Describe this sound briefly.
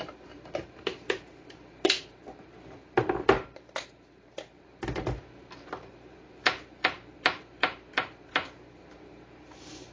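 Kitchen knife chopping vegetables on a plastic cutting board.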